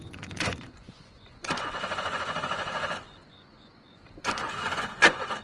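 A car's starter cranking the engine in two tries, one of about a second and a half and a shorter one ending in a sharp click, without the engine catching: the car will not start. Crickets chirp steadily throughout.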